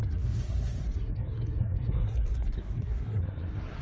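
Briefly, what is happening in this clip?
A car driving slowly, heard from inside its cabin: a steady low rumble of engine and tyres.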